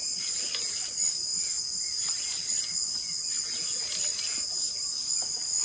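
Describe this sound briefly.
Steady high-pitched chorus of insects such as crickets, with scattered short noises over it.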